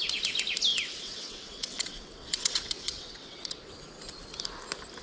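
A small bird chirping: a quick run of high notes ending in a falling whistle about a second in, followed by scattered short clicks.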